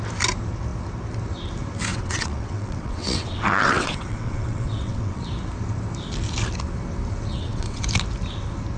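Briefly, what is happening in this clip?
Fillet knife cutting along a redfish's backbone: a run of small scrapes and crackles over a steady low rumble.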